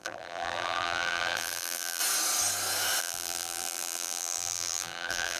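DeWalt sliding miter saw starting up and cutting through a rough-sawn sawmill oak board to square off its end. The motor spins up with a rising whine, runs loud through the cut, and begins to wind down near the end.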